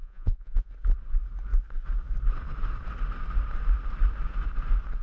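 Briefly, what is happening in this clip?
Running footfalls of the person wearing a head-mounted GoPro, jolting the camera.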